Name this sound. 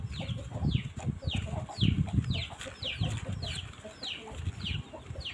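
chick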